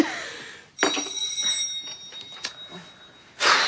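Electric doorbell ringing once, starting about a second in with a bright steady ring that fades over the next second or so. The bells are said to have been put in wrongly, so they ring with nobody at the door.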